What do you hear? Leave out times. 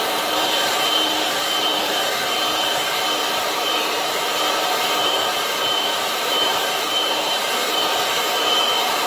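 Electric hand mixer running steadily, its beaters whisking egg whites for meringue in a glass bowl: a constant motor whine with a steady high tone, a little bit noisy.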